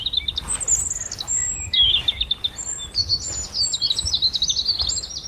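A small songbird singing a run of rapid, high trills and chirps, one quick phrase after another with sudden jumps in pitch.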